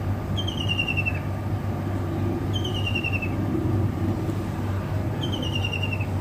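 A bird calling three times, each call a short, slightly falling trill of rapid high notes, about two to three seconds apart, over a low steady background hum.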